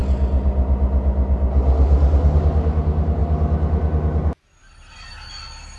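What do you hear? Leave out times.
Train running sound.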